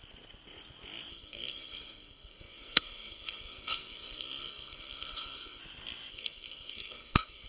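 An engine running at a distance, its pitch wavering up and down, with two sharp clicks: one about three seconds in and one near the end.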